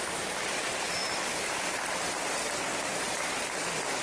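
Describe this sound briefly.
Audience applauding steadily, a dense sound of many hands clapping.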